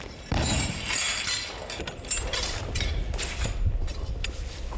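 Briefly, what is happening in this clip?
A Wudang monk spade being swung and spun, its metal blade and hanging metal rings clinking and jangling in quick, irregular bursts.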